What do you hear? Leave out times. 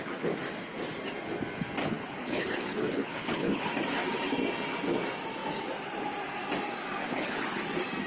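British Rail Class 323 electric multiple unit running slowly into the platform.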